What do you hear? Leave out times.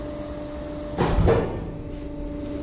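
Steinex hydraulic stone splitter running with a steady two-tone hum, as a granite block is shoved over the steel table and split.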